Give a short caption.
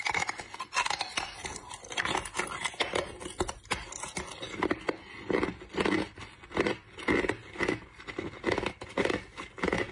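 Hard ice being bitten and chewed close to the microphone.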